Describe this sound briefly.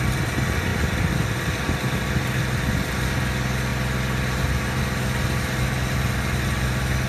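Engine running steadily at a constant speed, driving an E.W. Wachs 3-inch de-watering trash pump.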